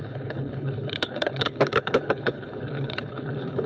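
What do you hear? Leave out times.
Mountain bike rolling along a dirt woodland trail: a steady rumble of knobbly tyres on the dirt.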